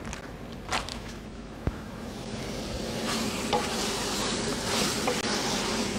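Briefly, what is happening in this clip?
Chicken pieces sizzling faintly in a hot stainless steel stockpot, with scattered crackles and a few light knocks.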